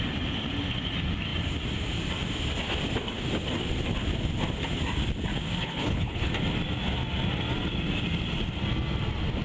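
Passenger coaches rolling past close by on the rails: a steady rumble and rattle of wheels, with a faint squeal now and then.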